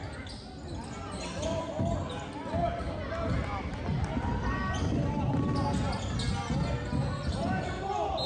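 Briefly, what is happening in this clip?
Basketball being dribbled on a hardwood gym floor amid the shouting voices of players and spectators, echoing in the gymnasium.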